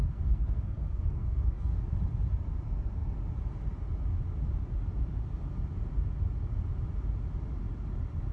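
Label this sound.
car interior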